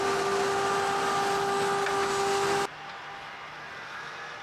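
John Deere 6105R four-cylinder tractor running with its Rauch twin-disc fertiliser spreader working, a steady high whine over the engine, and a single sharp tick about two seconds in. Near three seconds the sound drops suddenly to the same rig running quieter and further off.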